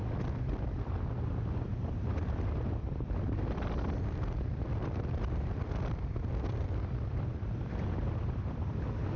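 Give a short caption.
Wind buffeting the camera microphone on a speedboat under way at speed, over a steady low rumble of the boat and rushing water.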